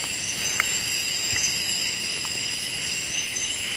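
Steady night insect chorus of crickets: several high-pitched trills running together without a break, with a few faint ticks.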